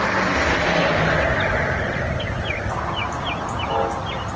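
CSX intermodal freight train receding down the track, its rumble fading steadily over the first couple of seconds. Small birds chirp in short, repeated calls after that.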